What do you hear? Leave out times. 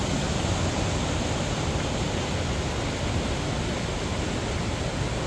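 Steady rushing of water, a continuous even roar with no breaks.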